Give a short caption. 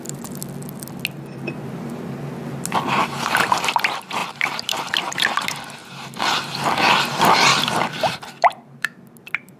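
Spatula stirring and scraping sugar into a wet mixture in a wooden bowl, with many small clicks.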